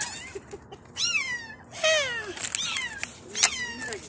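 Young kittens mewing: a string of short, high-pitched calls, each falling in pitch, some overlapping as more than one kitten calls at once. A sharp click sounds about three and a half seconds in.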